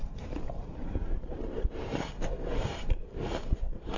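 Close-miked biting and chewing of a block of packed shaved ice topped with matcha powder: loud, irregular crunching, several crunches a second.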